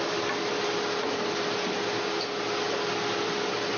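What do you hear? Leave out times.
Dust collector running steadily while a Baileigh WBS-14 14-inch bandsaw rips a thin strip from a board of hard maple. The steady noise is mostly the dust collector; the bandsaw itself is very quiet.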